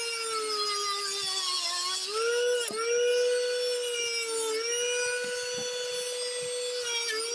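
Rotary tool spinning a small wire wheel brush against a rusty steel sickle blade, stripping the rust: a steady high motor whine over a scratchy rasp of bristles on metal. The whine sags in pitch under load between about a half and two and a half seconds in, then recovers and holds steady.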